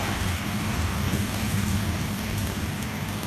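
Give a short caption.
Water from an open garden hose spraying and splashing steadily onto a pebble-tiled floor and wall, a continuous hiss like heavy rain on a hard surface.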